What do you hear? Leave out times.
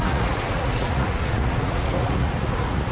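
Small motorcycle and motor-tricycle engines running as they drive through floodwater, over a steady wash of noise.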